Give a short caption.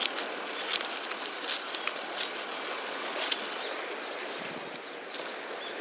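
Steady rush and gurgle of seawater lapping against the rocks at the foot of a breakwater.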